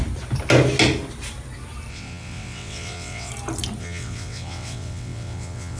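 Water running from a bathroom sink tap as hands and face are washed, faint and steady. Two sharp knocks come about half a second in.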